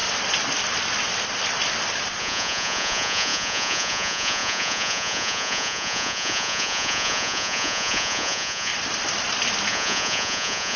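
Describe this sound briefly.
Heavy rain falling in a steady downpour, with runoff streaming off a roof edge onto the concrete and ground below.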